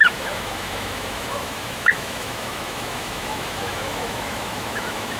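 European bee-eater calling: a quick cluster of short, rolling notes at the start, then a single note about two seconds in and a faint one near the end.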